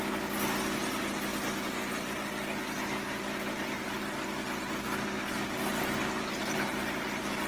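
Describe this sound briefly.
V Tex 400 stucco spray rig running steadily while spraying a color coat: a constant machine hum under the even hiss of the spray gun.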